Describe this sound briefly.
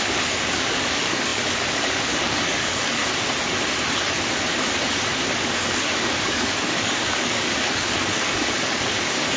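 Steady rush of a muddy stream running over rocks.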